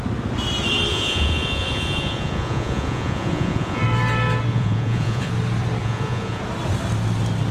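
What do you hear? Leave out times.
Busy road traffic with engines running and a constant low hum, and vehicle horns tooting several times.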